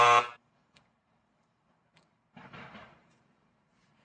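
Electric answer buzzer on a game board sounding once, a harsh buzz of about half a second as the button is pressed. A softer, noisy sound follows about two and a half seconds in.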